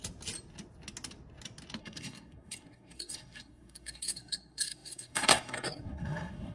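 Loosened steel bolts being spun out by hand from an aluminium balance shaft and oil pump housing and clinking together in the hand: a string of small metallic clicks, with one louder clack about five and a half seconds in.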